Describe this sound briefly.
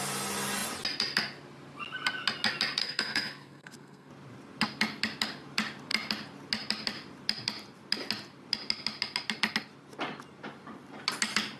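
Mallet striking a wood chisel in groups of quick, sharp blows as it chops into a pine beam.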